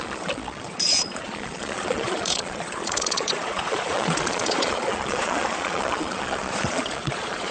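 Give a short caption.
Small waves lapping and washing against a rocky shoreline, a steady watery rush.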